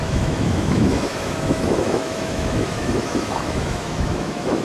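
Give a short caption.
A passenger train running on the line.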